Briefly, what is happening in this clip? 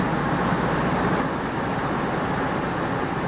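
The MV Quinsam car ferry's engines running, heard from on board as a loud, steady drone with a low hum.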